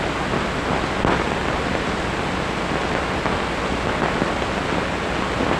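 Steady hiss of an old film soundtrack, with one sharp pop about a second in and a few faint ticks later on.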